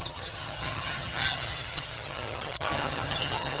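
Arena crowd noise and court sounds of a live basketball game broadcast. The sound drops out briefly at an edit cut near three seconds in.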